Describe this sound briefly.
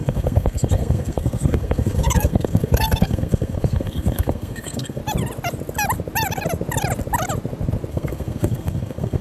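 Footsteps crunching along a dry, straw-covered dirt path, with steady rustling and handling noise.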